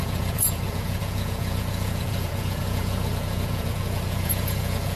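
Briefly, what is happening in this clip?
A vehicle engine running steadily, a low, even drone with a few faint clicks over it.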